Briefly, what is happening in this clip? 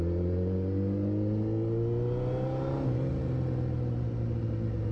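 Suzuki Hayabusa's inline-four engine through a Racefit titanium exhaust, heard from the rider's seat while riding.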